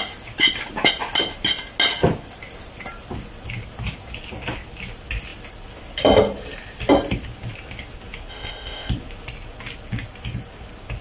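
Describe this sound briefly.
Metal spoon scraping and tapping caramel-coated cashews out of a small metal saucepan and spreading them over a silicone baking mat.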